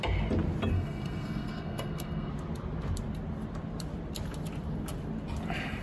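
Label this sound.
wire connector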